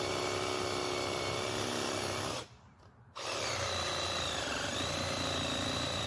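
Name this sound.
power tool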